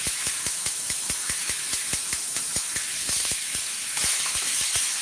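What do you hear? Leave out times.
Fiber laser cutting machine cutting sheet metal: a steady, loud hiss of assist gas from the cutting head.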